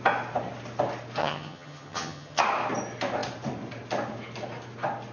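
Hands and forearms striking the wooden arms and trunk of a wooden kung fu training dummy (muk yan jong), a quick irregular run of sharp wooden knocks and clacks, the loudest about two and a half seconds in.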